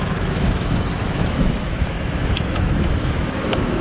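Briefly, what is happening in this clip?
Steady low rumble of wind and road noise on the GoPro of a moving Brompton folding bicycle, with city traffic around it.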